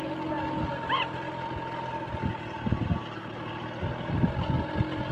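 Engine of the vehicle following the bullock cart running steadily, with a few soft knocks and a short rising call about a second in.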